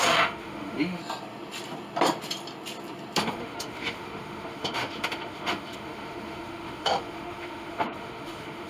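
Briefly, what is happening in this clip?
Steel bar clamps being set and tightened on a wooden piano part: metal clinks and knocks.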